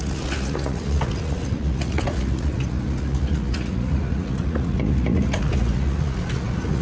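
Keys jangling, with a few sharp clicks about four and a half seconds in, over a steady low rumble.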